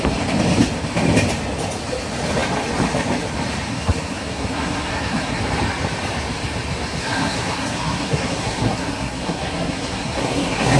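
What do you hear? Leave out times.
Express passenger train running, heard from on board: a steady rumble of wheels on track.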